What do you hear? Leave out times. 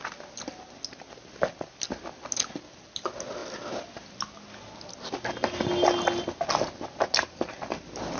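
Close-miked chewing and wet mouth clicks of eating rice with egg curry by hand, mixed with the squish of fingers working rice into the curry on a steel plate. Many scattered sharp clicks throughout.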